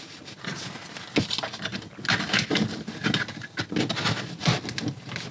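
A spudger prying at the snap-fit seam of a small plastic remote control housing: irregular light scraping and several sharp plastic clicks, the loudest nearly four and a half seconds in.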